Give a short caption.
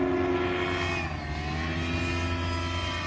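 Paramotor engine and propeller of a powered paraglider running in flight.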